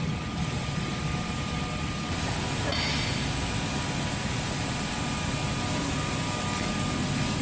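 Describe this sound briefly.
Steady hum and hiss of running climate test chamber and air-handling machinery.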